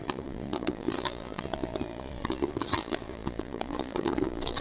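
Fireworks going off: a dense, irregular run of sharp pops and crackles from bursting shells.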